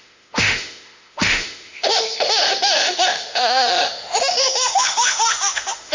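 Three sharp hits about a second apart, then a single voice laughing in a quick ha-ha-ha for about four seconds. A long held, wavering tone comes in near the end.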